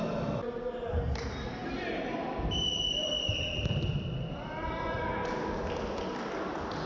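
Futsal ball thudding on a wooden gym floor amid voices echoing in a large sports hall. A referee's whistle sounds one long high note about three seconds in.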